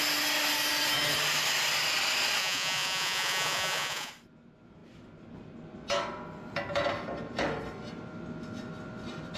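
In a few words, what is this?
angle grinder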